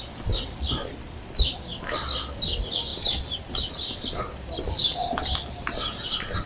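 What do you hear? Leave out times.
Many small birds chirping faintly and without a break, short quick chirps overlapping one another, with a few soft low bumps underneath.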